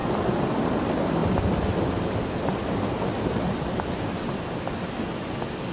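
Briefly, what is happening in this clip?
Heavy rain falling steadily.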